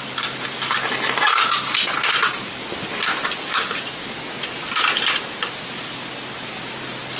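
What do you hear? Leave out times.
Hands handling a small plastic item: irregular sharp clicks and light knocks that come in short clusters, with pauses between.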